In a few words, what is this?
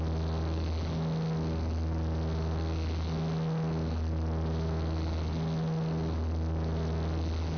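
turboprop engine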